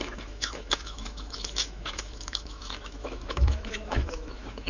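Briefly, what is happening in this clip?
Close-miked chewing of chicken masala and khichuri eaten by hand, with many short, irregular wet mouth clicks and smacks.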